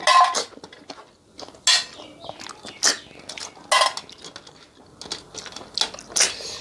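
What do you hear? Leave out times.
Cooked river snails (tharoi) being sucked out of their shells by two people eating with their fingers.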